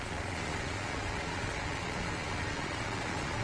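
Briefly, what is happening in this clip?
A car passing by.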